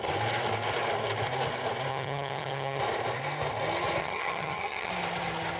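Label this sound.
blender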